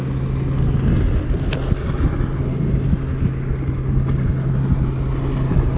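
A small motor hums steadily as it drives the kayak along, with wind rumbling on the microphone.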